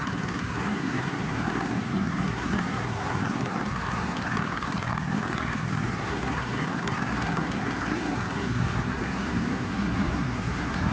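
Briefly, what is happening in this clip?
Bell Boeing MV-22 Osprey tiltrotor running on the ground, its twin turboshaft engines turning both proprotors in the upright helicopter position: a steady rotor and turbine noise that holds level throughout.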